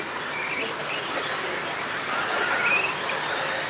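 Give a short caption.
Electric RC stadium trucks with 13.5-turn brushless motors racing on a dirt track: high motor and gear whines rising and falling as they speed up and slow down, over steady tyre and track noise.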